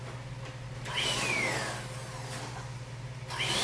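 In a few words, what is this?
vacuum cleaner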